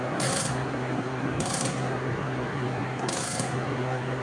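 Socket ratchet clicking in three short bursts about a second and a half apart as it turns the forcing screw of a harmonic balancer puller on an outboard motor's flywheel.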